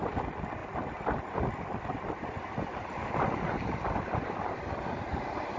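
Steady wind rush on the microphone of a bicycle being ridden along a paved road, with a low road rumble beneath.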